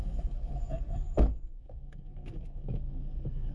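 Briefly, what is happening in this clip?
Steady low hum of an idling car heard from inside the cabin, with small clicks and rustles as a passenger settles into the front seat.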